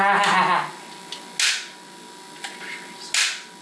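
A laughing voice trails off within the first second. Then come two sharp, loud snaps, each with a brief ringing tail, about two seconds apart, with a few faint ticks between them.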